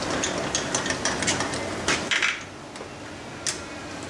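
Lathe carriage being cranked along the bed by hand: irregular metallic clicking and clattering from the apron handwheel and gearing, several clicks a second, that stops a little under two and a half seconds in after two louder clatters, with one more click about a second later.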